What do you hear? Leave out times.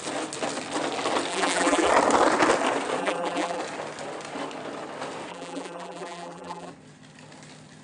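Toy car driving nearby, a gritty rolling, crunching noise of its wheels on the ground.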